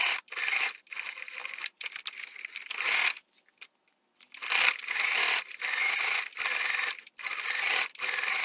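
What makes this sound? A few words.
sewing machine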